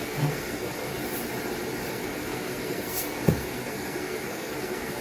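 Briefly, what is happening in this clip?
A steady low background hum with a few soft knocks.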